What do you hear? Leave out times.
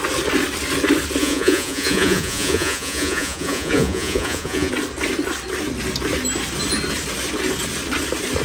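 Hand-milking of a Holstein Friesian cow: jets of milk squirting from the teats into a stainless steel pail, a quick, uneven run of spurts.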